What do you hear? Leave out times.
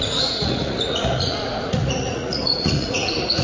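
Live game sound in a gym.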